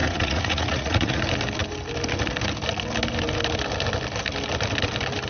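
Small wooden cart on little wheels rattling and scraping as it is dragged over dirt and concrete: a steady, gritty noise full of small clicks.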